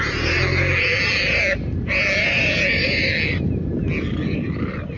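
Warthog squealing in distress while lions attack it: two long, high screams of about a second and a half each, then weaker squealing after about four seconds. A low rumble runs underneath.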